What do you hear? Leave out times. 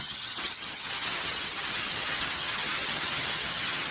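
Steam cleaner's nozzle jetting steam in a loud, steady hiss.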